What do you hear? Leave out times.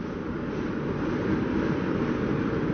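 1930s R1-9 subway cars running along a station platform.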